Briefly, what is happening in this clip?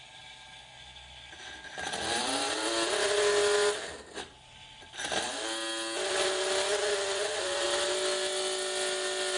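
Small geared micro electric drill whining as it drills a 1/4-inch bit into steel plate. The motor runs in four stretches.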